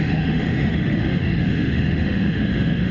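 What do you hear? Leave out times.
KTM 950 Adventure S's V-twin engine running under way on a gravel track, over a steady rush of wind and tyre noise.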